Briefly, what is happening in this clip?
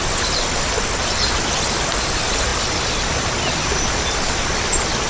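Creek water running steadily.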